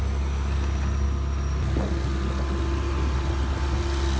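Speedboat's motor running steadily under way, a loud continuous low drone with water rushing past the hull.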